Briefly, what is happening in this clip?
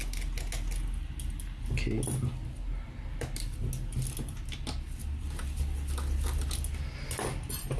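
Small metallic clicks and taps of a precision screwdriver working the tiny screws out of an iPhone 6's internal brackets, with a few sharper clicks standing out over a low steady hum.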